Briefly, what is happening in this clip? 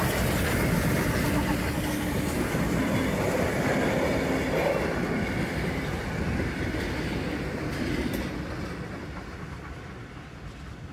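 Red Tait carriages rolling past with a steady rumble and wheel clatter.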